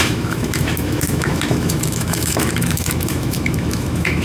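Small plastic gumball capsule being handled and twisted open by fingers, with its paper insert: scattered soft clicks and crinkles.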